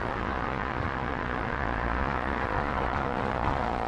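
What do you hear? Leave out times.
Road traffic going by: a steady wash of passing vehicles.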